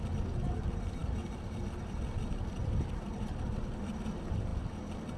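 Steady low rumble of city street noise heard from a moving bicycle, with wind on the microphone.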